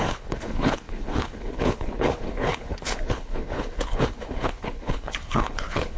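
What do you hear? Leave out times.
A person biting into and chewing layered ice bars: many sharp crunches in quick succession as the ice breaks up in the mouth.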